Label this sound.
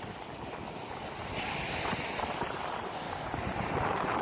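wind and surf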